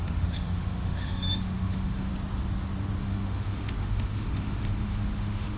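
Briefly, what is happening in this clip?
Steady low hum of an engine.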